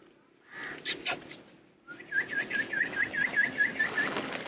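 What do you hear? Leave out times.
Rustling and scraping as a puppy scuffles with a cloth, with a few sharp clicks.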